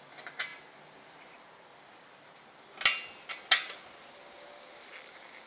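Hex key doing the final tightening of a stainless muffler cutter's clamp bolts, with a few sharp metallic clicks; the two loudest come about two and a half and three and a half seconds in.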